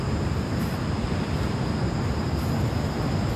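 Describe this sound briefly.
Steady outdoor background: an even low rumble with a constant high-pitched insect trill over it.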